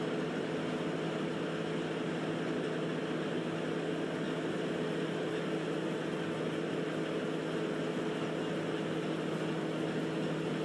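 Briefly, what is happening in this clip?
Fertilizer unloading machinery running with a steady, unbroken mechanical drone: an inclined conveyor belt and a thrower carrying granules from the hopper wagons into the warehouse.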